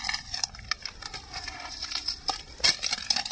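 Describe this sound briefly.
Plastic bag crinkling and rustling as hands work at its knot and unwrap it, with many small irregular crackles.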